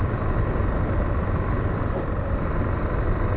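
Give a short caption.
Honda XL600R's 589cc single-cylinder engine running at a steady pace while the bike rides over grass, with a low rumble.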